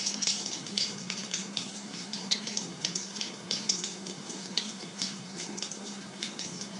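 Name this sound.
frying food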